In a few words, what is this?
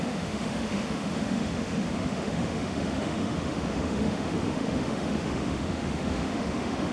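waterfall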